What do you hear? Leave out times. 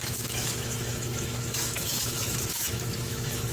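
Water running and splashing in a reef aquarium's refugium, over a steady low hum of equipment.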